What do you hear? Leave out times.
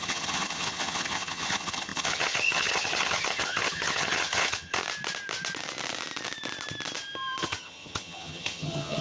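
Consumer ground fountain fireworks spraying sparks.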